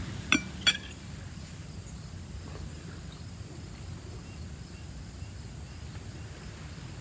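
Two quick clinks of a fork against the dish about half a second in, over a faint steady outdoor background.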